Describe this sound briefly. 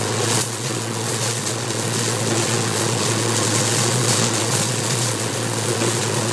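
A straw-handling machine running steadily, its rotating drum churning loose straw behind a guard. The sound is a constant low hum under a dense rushing noise.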